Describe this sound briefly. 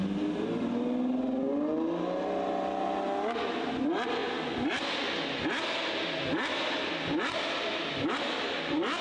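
Ferrari 812 Superfast's naturally aspirated 6.5-litre V12, breathing through a Novitec exhaust, being revved hard while the car stands still.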